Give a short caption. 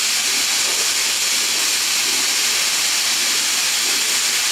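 Coolant spraying inside the enclosure of a Brother Speedio M300X3 CNC mill-turn machine as it machines a metal part: a loud, steady hiss.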